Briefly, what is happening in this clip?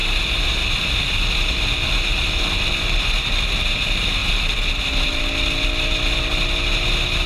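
Motorcycle engine running at a steady cruise, its pitch shifting slightly a few times, under a constant rush of wind and road noise on the bike-mounted microphone.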